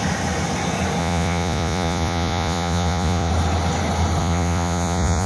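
Embraer A-29 Super Tucano's Pratt & Whitney PT6A turboprop engine and propeller running steadily as the aircraft taxis past, a constant low drone with turbine noise over it.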